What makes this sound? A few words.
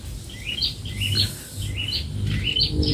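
bird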